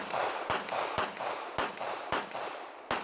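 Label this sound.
pistol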